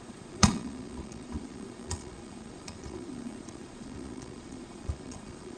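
Lock pick raking and lifting the pins of an old Zeiss Ikon five-pin cylinder lock under tension: scattered small sharp clicks, the loudest about half a second in.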